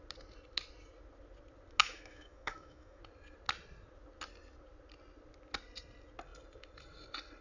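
Chestnut shells cracking and snapping as a knife blade cuts and pries them off the nuts: irregular sharp clicks, the loudest about two seconds in.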